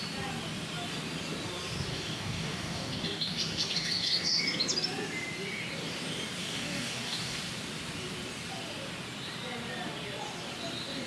Via S. Francesco, Serra De Conti AN, Italia - lunchtime soundscape
You can hear cooking sounds and some fragments of conversation of a mother and her children an house near the recording spot and the church bells far away. Many bird sounds too that surround the place.
(binaural: dpa into Zoom H6)
Serra De Conti AN, Italy, 26 May 2018